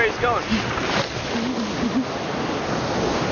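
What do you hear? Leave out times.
Ocean surf washing steadily on the beach, with wind on the microphone.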